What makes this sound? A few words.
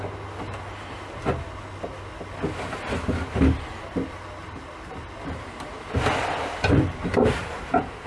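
screwdriver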